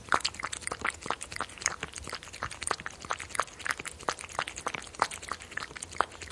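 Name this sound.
cat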